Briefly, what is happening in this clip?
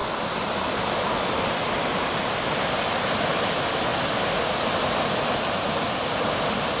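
Waterfall pouring over boulders into a rock pool: a steady, loud rush of falling water.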